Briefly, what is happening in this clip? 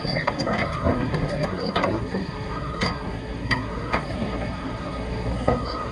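Caterpillar D6N LGP bulldozer backing along a lowbed trailer deck.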